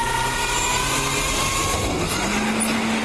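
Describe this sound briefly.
The CNG engine of a Peterbilt 320 garbage truck running while the hydraulic arm of a McNeilus ZR automated side loader lifts and empties a recycling cart.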